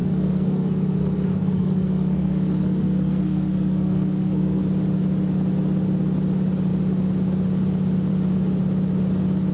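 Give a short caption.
De Havilland Canada DHC-2 Beaver's nine-cylinder radial engine and propeller running steadily, heard from inside the cockpit as a loud, even drone with a strong low hum.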